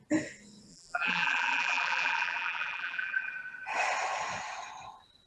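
Deep breathing close to a microphone: a long breath of about two seconds that fades away, then a second, shorter breath about three and a half seconds in.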